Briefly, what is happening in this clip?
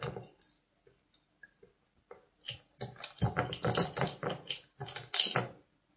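Quick runs of light plastic clicking and clattering as a cat nudges clear plastic domes on a pegged plastic treat puzzle board.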